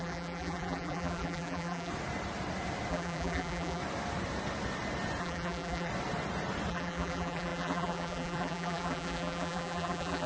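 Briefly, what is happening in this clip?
Case IH Axial-Flow 9240 combine harvester running under load while cutting and threshing wheat: a steady, dense engine and machinery drone that grows a little louder as the machine comes past.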